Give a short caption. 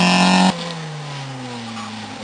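Rally cars driven flat out on a special stage, one after another. Each engine revs high as it accelerates past, its pitch climbing and dropping back at gear changes and lifts. The sound breaks off abruptly between cars several times.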